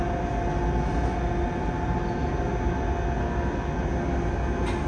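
A stationary Yokohama Municipal Subway 3000A-series train idling at an underground platform: a steady hum with a low rumble and a faint, even whine, its traction motors silent.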